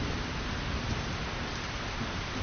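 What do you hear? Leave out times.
Steady heavy rain with low rolls of thunder.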